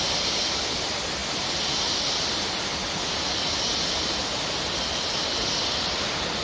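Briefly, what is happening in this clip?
A tall jungle waterfall, the El Chorro Macho, pouring down a rock face onto the stones below in a steady, unbroken rush of water.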